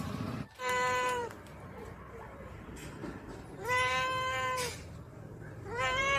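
Domestic cat meowing three times, each meow a drawn-out call of under a second at an even pitch, about two to three seconds apart.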